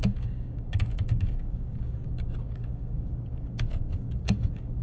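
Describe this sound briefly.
Typing on a computer keyboard: irregular key clicks in short runs with pauses between them.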